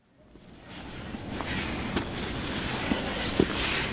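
Silence, then from about half a second in, wind rumbling on the camera microphone fades in and holds steady, with a few faint clicks and knocks.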